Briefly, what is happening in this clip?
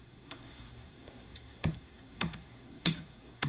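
Keys tapped one at a time on a MacBook Pro laptop keyboard.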